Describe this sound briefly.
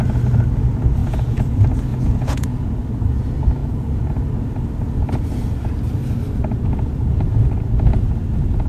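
Road noise inside a moving car: a steady low rumble of engine and tyres.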